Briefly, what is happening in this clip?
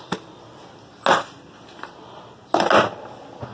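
Metal tongs knocking and scraping against a plastic basin and dog bowls as dog food is served out. About eight sharp, irregular knocks.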